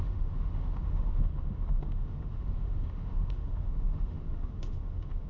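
Steady low rumble of a slowly moving car, heard from inside, with wind buffeting the microphone and a couple of faint clicks near the end.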